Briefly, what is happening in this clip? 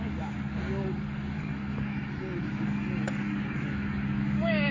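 A steady low motor-vehicle engine hum runs throughout.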